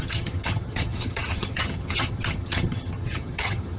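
A deck of tarot cards being shuffled by hand: a run of quick, irregular card clicks and slaps. It stops shortly before the end.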